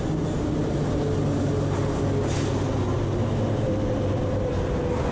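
Moscow Metro train running into the station along the platform and slowing, wheels and motors rumbling steadily under a faint whine that grows toward the end. A brief hiss comes about two and a half seconds in.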